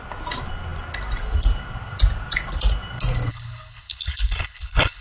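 Computer keyboard typing: a quick, irregular run of faint key clicks as a word is typed into a search bar.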